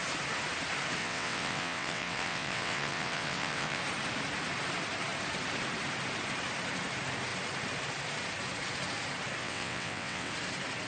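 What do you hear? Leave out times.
A Märklin HO model freight train of hopper wagons rolling over metal track: a steady, even rolling noise of the wheels on the rails.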